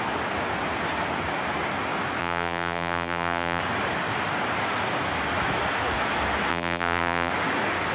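Fast-flowing muddy floodwater rushing steadily in a flash flood.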